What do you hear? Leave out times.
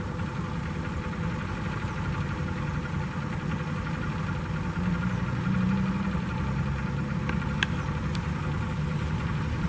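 Boeing 737-700's CFM56-7B turbofans running at taxi idle as the airliner taxis slowly.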